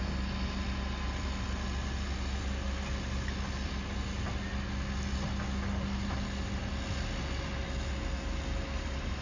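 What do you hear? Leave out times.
Heavy diesel earthmoving machinery running steadily with a low engine rumble and a steady hum.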